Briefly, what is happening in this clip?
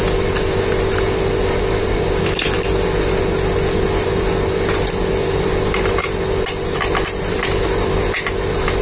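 Scattered clicks and light taps of a screwdriver, wires and the plastic housing of an emergency break-glass door release being handled, over a steady hum.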